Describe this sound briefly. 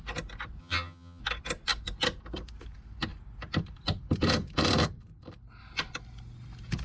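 Hand tools working metal fasteners: a box wrench snugging bolts at the seat-mount brackets and a screwdriver turning screws, a run of clicks, scrapes and knocks.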